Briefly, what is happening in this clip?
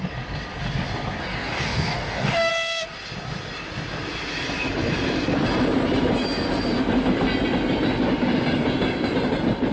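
A TEP70BS diesel locomotive hauling a suburban passenger train approaches and passes.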